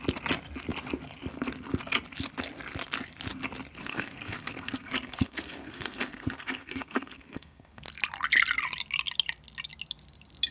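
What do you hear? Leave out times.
Close-miked eating sounds: wet chewing and slurping of spicy tteokbokki with flat glass noodles and gopchang, with chopstick clicks, just after a shot of soju is downed.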